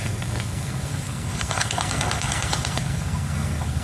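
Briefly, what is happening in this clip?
Mallards on a pond.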